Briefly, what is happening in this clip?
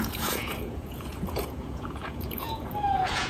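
Close-up chewing of fried food, with wet mouth clicks and smacks.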